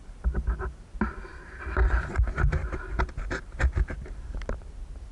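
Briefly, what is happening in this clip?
A fallen mountain bike being handled on a stony dirt trail.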